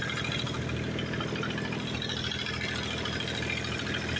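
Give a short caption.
A fishing boat's engine running steadily with a low, even hum.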